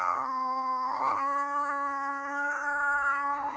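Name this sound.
cat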